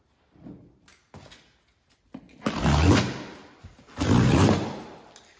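Yellow box cutter slicing and ripping through plastic stretch wrap over a cardboard box: two long tearing strokes of about a second each, after a couple of light clicks and knocks.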